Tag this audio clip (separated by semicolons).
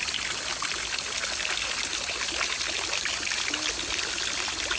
fountain; water; field-recording